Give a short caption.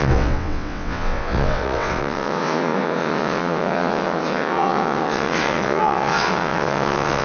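Ice hockey game sound in an arena: steady crowd chatter with repeated sharp knocks from sticks, the puck and players hitting the boards.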